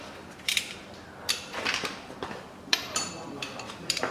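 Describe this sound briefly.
Ratchet wrench and socket working the bolts of a Chevrolet Cruze's rear lower engine mount, the new mount being bolted up: irregular metal clicks and clinks.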